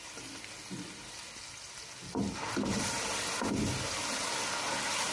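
Green chillies and garlic-ginger paste sizzling in hot oil in a pan. A wooden spoon starts stirring a little over two seconds in, knocking against the pan three or four times, and the sizzling grows louder from then on.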